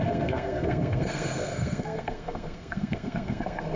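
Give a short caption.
Scuba diver breathing through a regulator underwater.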